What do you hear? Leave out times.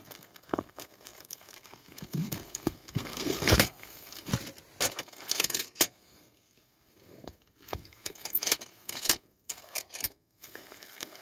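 Plastic bag crinkling and rustling in bursts as a Trangia stove set is unwrapped and unpacked, with sharp clicks of the strap buckle and the aluminium parts now and then.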